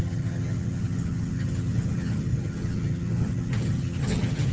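King Long XMQ6126G 12-metre city bus heard from inside the cabin while driving, its engine giving a steady low hum. About four seconds in the hum breaks off and a rougher, noisier rattle takes over.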